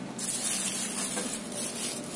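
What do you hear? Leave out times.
Plastic wrap crinkling and rustling in a series of short irregular bursts as hands move slices of soft rice cake lying on it.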